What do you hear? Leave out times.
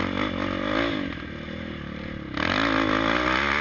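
KTM 525 quad's single-cylinder four-stroke engine racing through woods.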